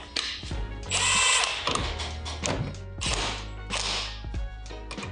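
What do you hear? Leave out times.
Cordless impact wrench hammering in several short bursts.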